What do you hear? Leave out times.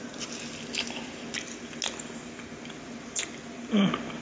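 A person biting into and chewing a cheeseburger close to the microphone: scattered soft wet clicks and smacks.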